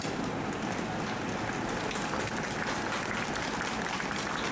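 Crowd of onlookers applauding: a steady, dense mass of handclaps.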